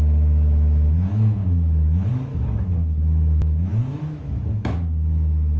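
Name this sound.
car engine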